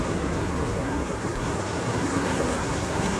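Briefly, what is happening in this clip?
Ocean surf breaking on a beach.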